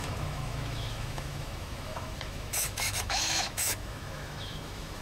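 Olympus IZM300 compact film camera's built-in motor whirring in a few short bursts about two and a half seconds in, with small handling clicks around it.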